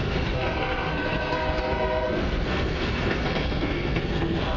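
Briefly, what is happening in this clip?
Loaded freight train of covered hopper cars rolling past with a steady rumble and the clickety-clack of wheels over rail joints.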